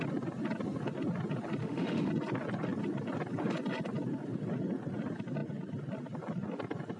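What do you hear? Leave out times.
Motorbike engine running at a steady cruising speed, with wind rushing over the microphone while riding.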